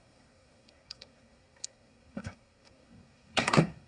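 A few light metallic clicks and a knock as tools and metal parts are handled, then a louder double clatter about three and a half seconds in.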